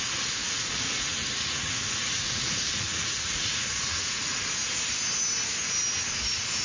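Alpha Jet jet engines running with a steady hiss; in the second half a high whine slowly falls in pitch.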